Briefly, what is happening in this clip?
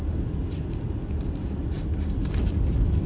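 Car driving.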